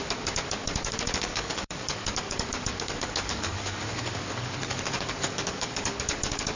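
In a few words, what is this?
bat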